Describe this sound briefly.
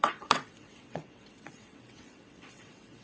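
A plastic container and spatula knock against a plastic mixing bowl as the last flour is tapped and scraped out.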